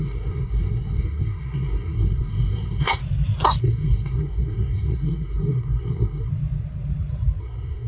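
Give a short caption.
Forest insects keep up a steady high drone.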